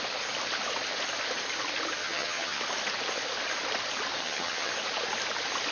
華龍巷, 種瓜坑溪, 南投縣 - stream
Cicada sounds, stream, Headwaters of the river
Zoom H2n MS+XY